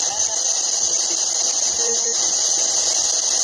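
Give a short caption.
Spirit box radio scanning through stations, giving a steady high-pitched static hiss.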